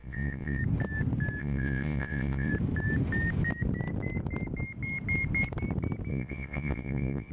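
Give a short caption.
Paragliding variometer signalling lift in a thermal: a steady tone.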